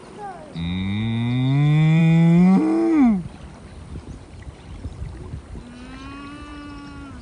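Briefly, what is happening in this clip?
A cow mooing.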